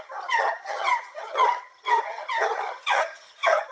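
Hunting hounds barking in a rapid string of sharp yelps, each falling in pitch, about two a second.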